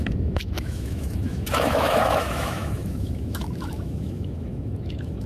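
A hand-thrown cast net lands on the water with one brief splash about one and a half seconds in. Two sharp clicks come just before the throw.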